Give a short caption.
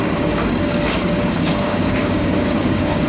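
Nut-tapping machine running, its vertical spindle driving a tap to cut threads into steel hex nuts held in a jig: a steady hum with a constant tone.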